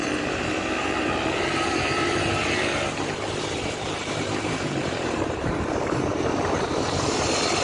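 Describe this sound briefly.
Motorcycle engine running steadily while riding, its pitch rising and falling with the throttle, with road noise underneath.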